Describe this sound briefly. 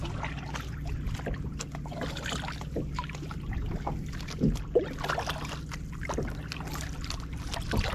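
Water lapping and trickling against a kayak's hull on a lake, with many small scattered drips and splashes over a steady low rumble.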